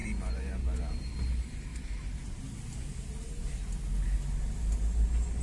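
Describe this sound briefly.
Road noise inside a car driving in city traffic.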